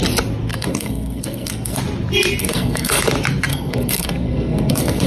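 Thin clear plastic protective film being peeled off a new smartphone, crinkling with scattered small crackles and one sharper snap about three seconds in.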